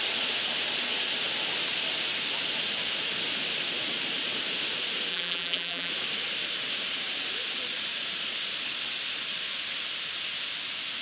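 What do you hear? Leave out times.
Boiler blowdown valves on a 7.25-inch gauge live steam Union Pacific Big Boy locomotive blasting jets of steam and water out sideways.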